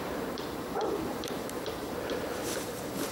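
Light ticking: a regular run of short, sharp clicks, about two a second, with a brief low sound about a second in.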